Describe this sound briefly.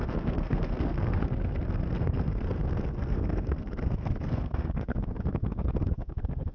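Wind noise: the airflow of gliding flight buffeting a paraglider pilot's camera microphone, a steady, loud rumbling rush.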